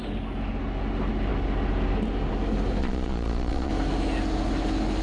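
A boat's inboard engine running steadily, a low hum with a regular pulse, heard from inside the enclosed cockpit.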